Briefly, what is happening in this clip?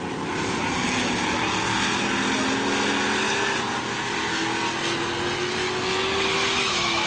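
A pack of street stock race cars' engines revving hard on a short oval, pitch climbing on acceleration and dropping as they lift for the turns.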